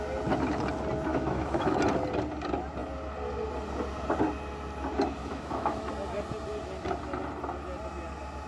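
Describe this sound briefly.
Hydraulic excavator at work: its engine runs with a steady low hum while the bucket scrapes and clatters through soil and stones.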